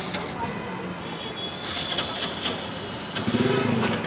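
Busy street noise with steady traffic running, cut by a few sharp clicks and clatters. About three and a half seconds in, a louder engine-like drone comes in.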